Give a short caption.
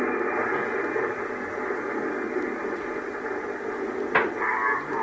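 Amateur radio transceiver's receiver audio after a call: steady static hiss with faint, garbled signals in it, while the operator listens for replies.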